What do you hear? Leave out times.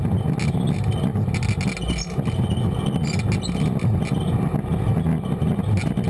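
Side-by-side UTV driving along a rough dirt trail: its engine runs steadily under load, with short rattles and knocks from the machine jolting over bumps.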